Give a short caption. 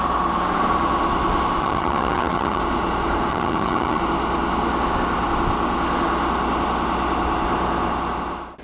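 Exploration drill rig running steadily.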